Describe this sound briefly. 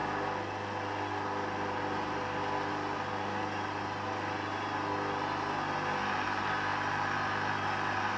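Hoover Dynamic front-loading washing machine's drum turning with a load of wet laundry during the spin, its motor running with a steady hum.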